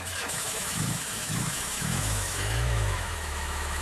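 Car engine running with its oil drained and its valve cover off, the valvetrain exposed. The revs rise and fall a few times in the first three seconds, then it settles to a steady idle.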